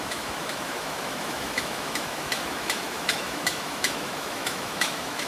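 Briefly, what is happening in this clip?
Canal water rushing through a sluice and over a weir, a steady roar of water.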